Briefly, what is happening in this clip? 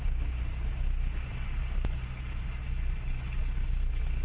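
Cabin noise of a Land Rover Freelander 1 TD4 creeping along a rutted green lane off road: the steady low rumble of its diesel engine and drivetrain, with a few light clicks and knocks from the body over the bumps.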